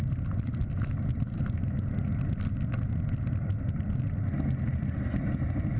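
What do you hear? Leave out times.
Steady low rumble of wind buffeting a ride-mounted camera's microphone while tyres roll over a gravel track.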